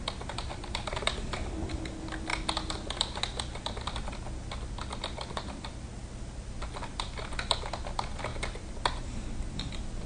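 Computer keyboard typing, faint irregular keystroke clicks in quick runs with short pauses, over a low steady hum.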